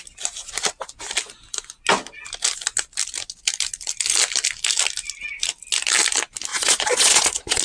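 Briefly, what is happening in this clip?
Plastic wrap being torn and crinkled off a sealed Topps Triple Threads baseball card box, with short knocks and rubs of the cardboard box being handled.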